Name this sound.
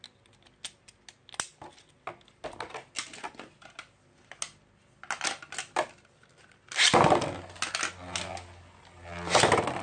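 spinning top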